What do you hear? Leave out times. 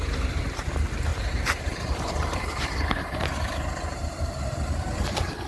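PAZ 320414 city bus engine idling, a steady low rumble.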